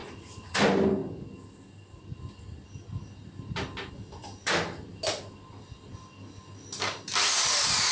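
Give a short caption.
Handling knocks and clicks.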